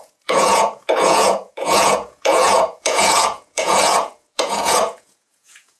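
Steel hand file rasping across a metal axe head held in a vise: eight even push strokes, about one and a half a second, then it stops. The filing smooths the axe head's repaired surface.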